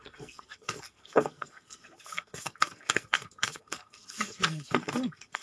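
A deck of oracle cards being shuffled by hand: an irregular run of short, sharp clicks and slaps as the cards rub and knock against one another.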